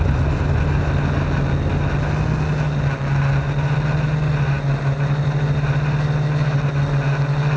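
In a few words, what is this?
drone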